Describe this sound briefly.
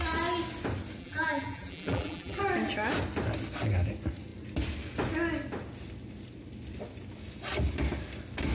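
French toast frying in a hot greasy pan, sizzling steadily.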